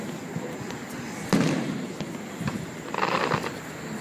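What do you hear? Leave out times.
Aerial fireworks shells bursting.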